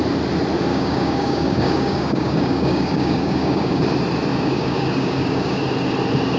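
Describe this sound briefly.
Marine diesel engine running with a steady drone, with a few short knocks over it.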